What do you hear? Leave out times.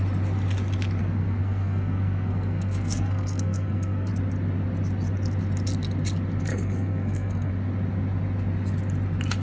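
Steady low hum inside a ZET public-transport vehicle, with frequent light metallic clinks and jingles scattered through it.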